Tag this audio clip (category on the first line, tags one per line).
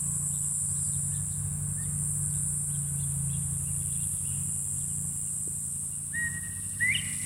Sound effects > Animals
gamefowl
gamebird
field-recording
fowl
quail
bird
bobwhite